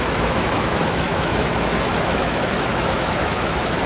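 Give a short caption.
Shower rain falling steadily on the ground: a dense, even hiss of drops.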